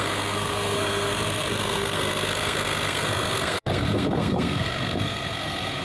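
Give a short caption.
Diesel engine of a 640 tractor running steadily under load as it pulls a tillage implement across the field. Wind buffets the microphone a few times.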